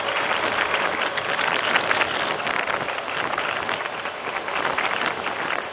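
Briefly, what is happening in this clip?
Wind rushing and buffeting over the microphone of a camera mounted on a moving motorcycle, swelling and easing a little with speed but never letting up.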